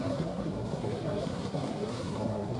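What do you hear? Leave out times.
Several Supermarine Spitfires' V12 piston engines, Rolls-Royce Merlins and Griffons, running together on the ground before take-off: a steady, heavy engine drone.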